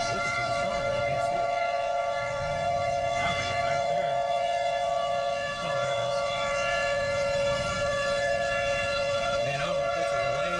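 Outdoor civil-defense warning siren sounding a steady, unbroken tone, the tornado warning alert for the approaching storm.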